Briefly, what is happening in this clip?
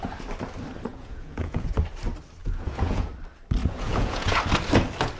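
Cardboard box and cardboard packing inserts being lifted and pulled off a boxed wagon.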